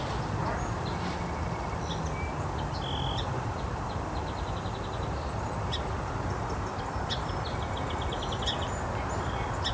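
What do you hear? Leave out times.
Open-field outdoor ambience: a steady background rush with small birds chirping and trilling now and then.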